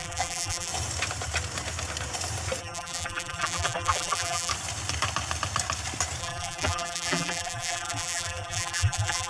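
Chopped salmon sizzling as it fries in a small titanium pot over a gas canister stove's burner, a steady hiss. A utensil clicks and scrapes against the pot now and then as it is stirred, most often in the middle of the stretch.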